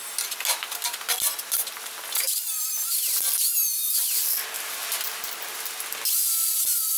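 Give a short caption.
Portable resistance spot welder in use on a thin steel strip: a faint steady hum with a few short, sharp clicks.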